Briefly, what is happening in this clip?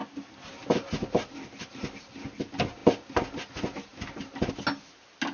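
Screwdriver turning the clamp screws of a saddle valve onto a PEX water line.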